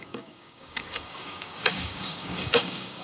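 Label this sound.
subwoofer cabinet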